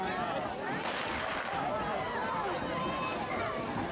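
Starter's pistol firing once about a second in to start a footrace, its report trailing off in an echo over steady crowd chatter from the stands.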